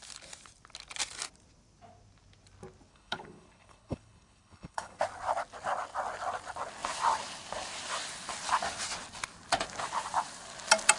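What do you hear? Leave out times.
Instant noodles stirred and tossed in a hot non-stick pan, sizzling and wet as the red sauce coats them.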